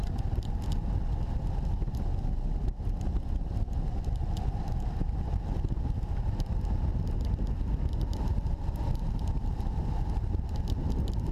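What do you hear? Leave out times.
Airflow buffeting a wing-mounted camera on a hang glider in flight.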